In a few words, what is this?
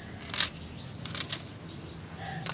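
bird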